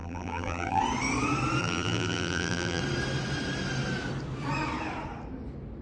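Electric drive motor of a battery-powered ride-on toy jeep whining as it pulls away. The whine rises in pitch over about a second, holds steady, and cuts off about four seconds in, followed by a brief second whine.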